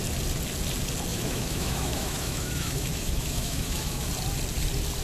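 Steady rushing noise with faint chatter of onlookers in the background.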